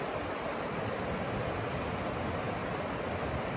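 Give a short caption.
The Caldera River rushing over boulders in white-water rapids, a steady, unbroken rush of water.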